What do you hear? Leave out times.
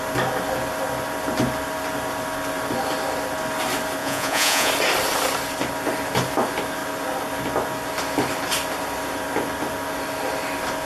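Pliers and a small washer being forced onto a fitting in a PVC tarpaulin bag: scattered small clicks and knocks.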